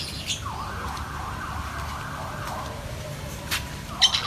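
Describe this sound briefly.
Captive birds calling.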